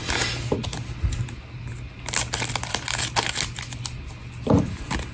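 A paper promo card-pack wrapper being handled and cut open with scissors: light crinkling, then a quick run of small clicks a couple of seconds in, and one louder knock near the end.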